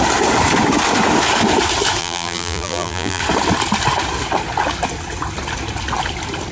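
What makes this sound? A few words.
dog splashing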